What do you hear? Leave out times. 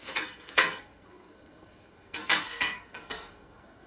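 A metal spoon clinking and scraping against a metal steamer pot and a ceramic bowl as steamed dumplings are lifted out one by one.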